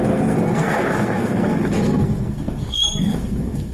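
A person moving about and settling in at a table: rustling and shuffling noise that fades over a few seconds, with a short high squeak about three seconds in.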